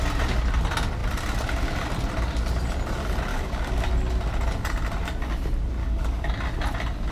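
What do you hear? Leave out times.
Plastic shopping cart rolling over a hard store floor: a steady low rumble.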